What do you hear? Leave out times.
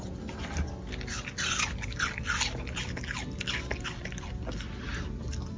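Shiba Inu chewing a mouthful of food.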